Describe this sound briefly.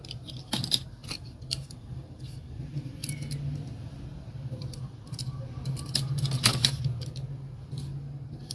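Small clicks, taps and rattles of diecast and plastic toy cars and trucks being handled and turned over in the hands, with a few louder scraping rustles, over a steady low hum.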